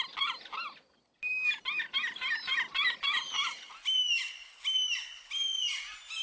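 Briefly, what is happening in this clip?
Gulls calling.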